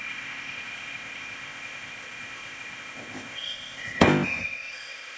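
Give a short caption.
Zeomax Ultra kitchen chimney's blower running with a steady airy hiss.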